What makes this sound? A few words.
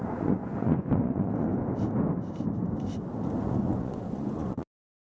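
thunder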